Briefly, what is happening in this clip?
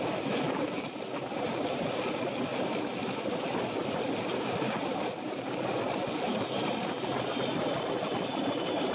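Wind rushing over the microphone of a camera on a moving road bike, mixed with tyre and road noise.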